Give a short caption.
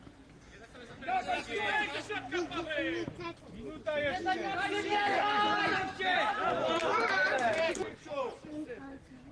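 Youth football players and touchline spectators shouting and calling across the pitch.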